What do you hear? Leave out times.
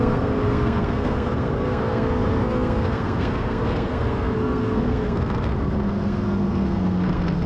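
The 468-cubic-inch big-block Chevy V8 in a V-drive Sanger hot boat, running at low speed.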